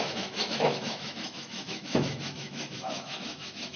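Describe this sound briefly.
Hand saw cutting a PVC drain pipe.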